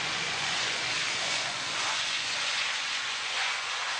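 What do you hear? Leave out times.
Airbus A320-214 airliner's CFM56 jet engines on the landing roll just after touchdown.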